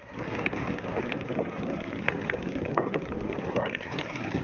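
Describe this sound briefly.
Cyclocross bike being ridden hard over rough ground, with wind buffeting the microphone: a dense, steady rush of noise scattered with sharp rattling clicks from the bike.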